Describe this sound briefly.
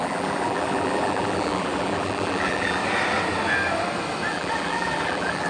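Roosters crowing.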